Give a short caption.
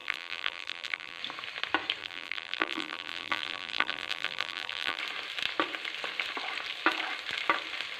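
Sliced onions, garlic and small prawns sizzling in hot oil in a karai, stirred with a wooden spatula.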